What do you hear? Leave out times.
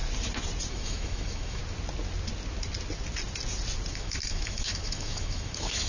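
Small metal parts of a Citroën 2CV ignition points-and-condenser assembly being handled and fitted into their housing.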